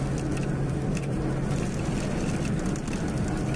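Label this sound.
bus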